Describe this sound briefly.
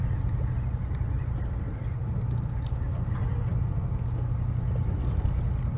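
Steady low drone of a charter boat's engine running while the boat sits on the fishing spot.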